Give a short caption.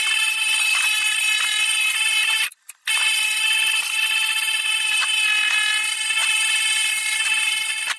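Drill press boring into a wooden block: a dense, noisy grinding whir.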